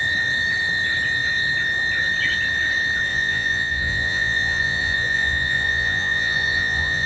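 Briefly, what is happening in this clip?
Insects in the surrounding forest giving a steady, high-pitched drone on one unwavering note.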